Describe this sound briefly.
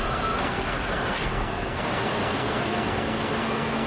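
Industrial machinery on an aluminium wheel casting line running: a loud, steady mechanical rumble and hiss with a few sharp sudden bangs or hisses.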